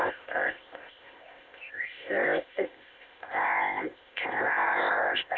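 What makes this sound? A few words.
puppy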